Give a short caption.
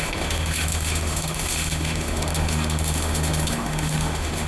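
A steady low drone with a softer, pulsing tone above it, overlaid with scattered light clicks and crackles.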